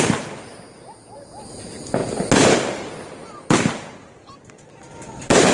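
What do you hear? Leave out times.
Aerial fireworks bursting overhead: a string of loud bangs at irregular intervals, some in quick pairs, each trailing off in echo.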